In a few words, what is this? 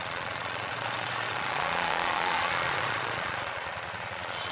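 motorcycle exhaust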